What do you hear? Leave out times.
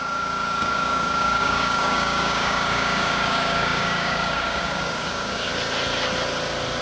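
Pressure washer running steadily, its motor and pump humming under the hiss of the water jet as the wand sprays a boat's hull.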